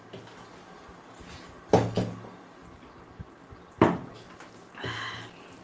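Plastic drinking cup set down on a table with a sharp knock about three and a half seconds in, after two lighter knocks about one and a half seconds in, followed by a short mouth noise of eating.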